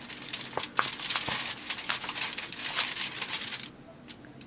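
Crackling and crinkling as a MARUKO silicone popsicle mold is flexed and peeled away from a frozen kulfi bar: a rapid run of small crackles that stops about four seconds in, as the bar comes free.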